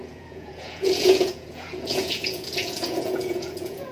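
Kitchen tap running into a sink while things are rinsed, with uneven splashing and scattered clinks, loudest about a second in.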